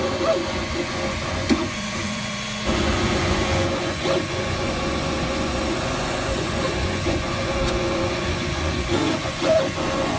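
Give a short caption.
Dremel 3D printer running a print.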